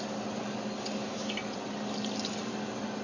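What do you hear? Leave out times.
Hot salted water poured from a bowl over steamed vermicelli in a perforated steel couscoussier steamer basket, moistening the noodles between steamings, over a steady low hum.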